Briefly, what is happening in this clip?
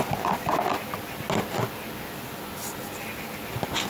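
Cardboard model-aircraft boxes being handled and stacked by hand.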